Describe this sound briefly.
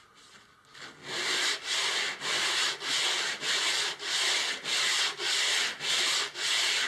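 Hand sanding of a wooden kayak hull.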